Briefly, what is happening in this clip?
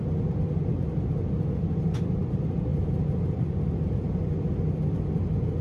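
Steady low rumble of jet engines heard inside an Airbus A321 airliner's passenger cabin.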